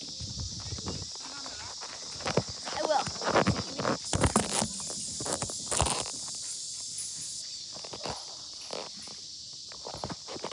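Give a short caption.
Insects keeping up a steady high chorus, with the phone rubbing and bumping against clothing as it is carried.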